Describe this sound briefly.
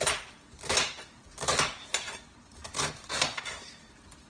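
Kitchen knife chopping through a cabbage head, the blade knocking on the bottom of a glass baking dish with each cut.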